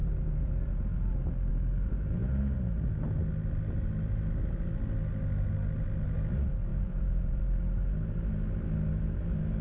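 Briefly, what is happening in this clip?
Motorcycle engine running at low speed in low gear.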